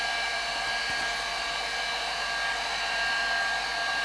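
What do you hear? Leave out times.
Heat gun running steadily, blowing hot air with a steady whine over the rush of air, heating the foam so the pieces stick together.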